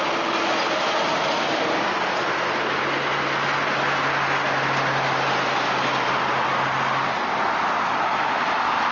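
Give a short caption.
Heavy trucks driving slowly past close by: diesel engines running over steady tyre and road noise.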